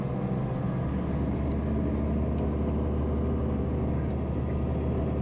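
Engine drone and road noise inside a moving tour bus: a steady low hum that holds without a break.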